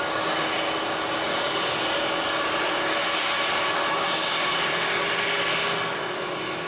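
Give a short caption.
A Boeing 777-300ER's two GE90-115B turbofans at takeoff thrust through the takeoff roll and climb-out: a steady engine noise with several held whining tones that swells in slow waves.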